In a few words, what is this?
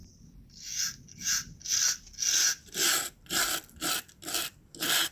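wire brush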